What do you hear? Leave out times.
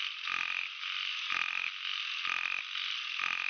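Outdoor animal chorus: a steady high-pitched droning chorus.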